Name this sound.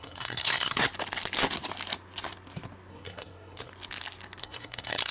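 card pack wrapper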